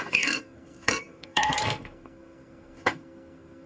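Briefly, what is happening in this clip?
Glass light bulbs, a metal ladle and a china plate clinking and clattering in a string of short knocks.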